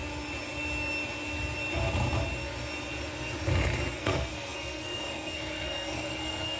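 Electric hand mixer running steadily, its beaters whipping a batter of butter, sugar, eggs and vanilla in a glass bowl, with a couple of sharp clicks about three and a half seconds in. It cuts off abruptly near the end.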